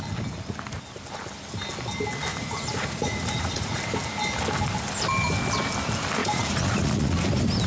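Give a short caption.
Livestock with neck bells approaching: many small bells clinking, getting steadily louder.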